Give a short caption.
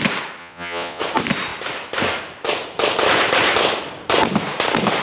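Handgun shots fired in fast strings during practical pistol shooting stages, each shot sharp with a short echo, broken by brief pauses.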